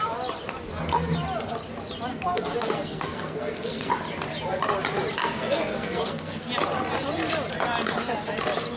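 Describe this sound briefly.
Pickleball paddles hitting plastic balls on several courts at once: irregular, frequent hollow pops, over background chatter of players and onlookers.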